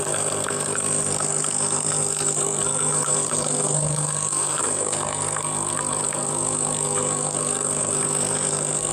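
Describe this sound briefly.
Jura Impressa A5 bean-to-cup coffee machine brewing: a steady pump hum with a hiss of water and coffee pouring into the cup.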